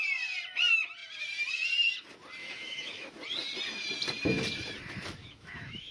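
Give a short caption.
Several captive buzzards calling at once: overlapping high, drawn-out whistling squeals and falling notes.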